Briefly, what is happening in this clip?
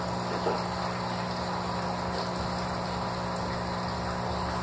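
A steady mechanical hum holding several even tones.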